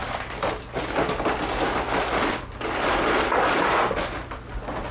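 Clear plastic bag of cereal crinkling and rustling as it is handled, in irregular crackles.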